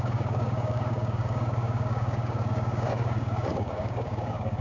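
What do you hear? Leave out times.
Motorcycle engine running steadily while riding.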